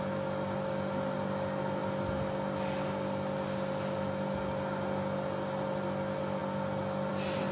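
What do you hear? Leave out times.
Steady, faint electrical hum with a constant low tone and a higher tone above it. No clear clinks of the spoon on the glass bowl stand out.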